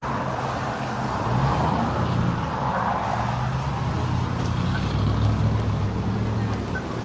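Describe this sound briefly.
Road traffic on a busy multi-lane street: vehicle engines running and passing, their pitch rising and falling, over steady tyre and road noise.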